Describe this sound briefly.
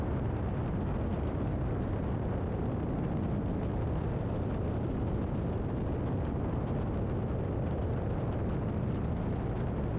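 Open-cockpit biplane in steady level flight: its engine and propeller running evenly under heavy wind rush buffeting a tail-mounted camera, with no change in pitch or power.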